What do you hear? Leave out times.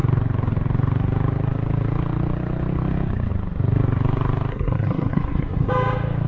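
Yamaha XSR155's single-cylinder engine running under way, heard from the rider's helmet, its pitch rising and falling with the throttle. Vehicle horns toot.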